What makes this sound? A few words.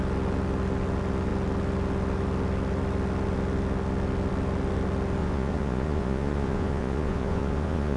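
aircraft engine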